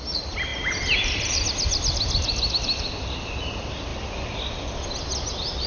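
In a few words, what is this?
bird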